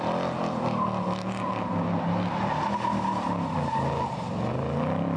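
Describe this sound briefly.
2024 Ford Mustang Dark Horse's 5.0-litre V8 revving up and down over and over while its rear tyres spin and squeal through a smoky drift.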